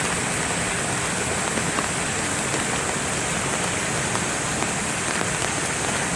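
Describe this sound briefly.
Steady outdoor hiss with a constant high-pitched band and scattered light ticks throughout, much like falling rain.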